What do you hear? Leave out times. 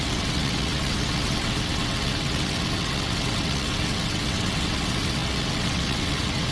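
P-51 Mustang's V-12 piston engine running steadily in cruise, heard from inside the rear cockpit with a constant rush of wind noise over it.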